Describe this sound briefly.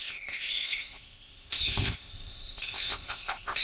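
Sharp clicks and taps.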